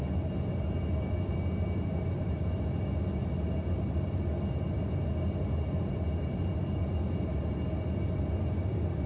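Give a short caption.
Steady cabin noise of an airliner descending to land, heard from inside the cabin: a loud, even rumble of engines and airflow, with a few faint steady whines above it.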